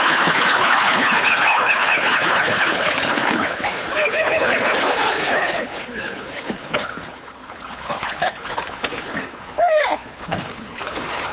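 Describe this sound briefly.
Wooden oars splashing and knocking in their rowlocks as a rowing boat is pulled along.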